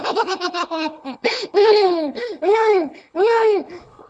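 Toddler laughing: a quick run of short giggles in the first second, then a string of longer, high-pitched laughs about half a second apart.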